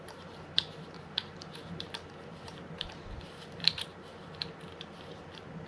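Mitchell 302 spinning reel's drag clicker giving short, sharp clicks at uneven spacing as the spool is turned by hand against the freshly reassembled drag. The clicks come from the keyed clicker washer in the drag stack, the sound the drag makes when it pays out.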